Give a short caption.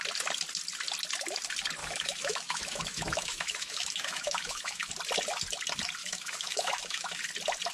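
Water running and splashing.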